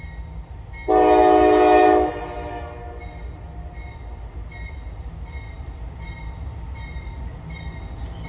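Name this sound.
train horn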